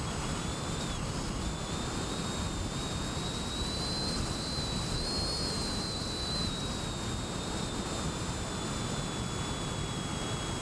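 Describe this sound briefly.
A model airplane's motor gives a high whine over heavy wind rush on the airframe, heard through a camera mounted on board in flight. The whine climbs a little early on, holds steady.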